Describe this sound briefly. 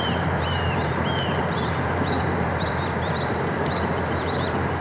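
Several small birds singing and chirping, with a repeated run of short falling notes, over a steady low hum and background hiss.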